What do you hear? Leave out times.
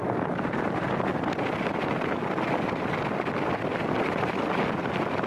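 Steady rushing wind and road noise from a vehicle driving along.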